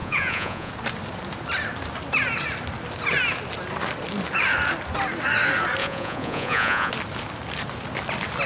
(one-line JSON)
{"title": "Knossos Ruins, Crete - crows", "date": "2012-09-28 14:09:00", "description": "crows and other birds chatting in the trees, visitors approaching", "latitude": "35.30", "longitude": "25.16", "altitude": "99", "timezone": "Europe/Athens"}